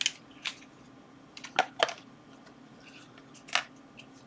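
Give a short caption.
A handful of short, sharp plastic clicks and taps, spread out with pauses between them: heat-shrink tubing being picked out of a clear plastic parts box.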